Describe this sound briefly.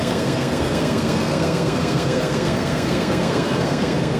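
Steady low machine running noise, continuous and even.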